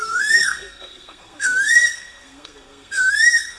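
A loud, high whistle-like call repeated three times, about one and a half seconds apart, each note swooping upward and then held briefly.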